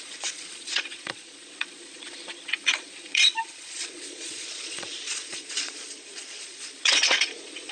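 Sharp metallic clinks and knocks from the latch of a wooden field gate being opened and shut. The loudest knock, about three and a half seconds in, rings briefly, and a quick cluster of clatters comes just after seven seconds.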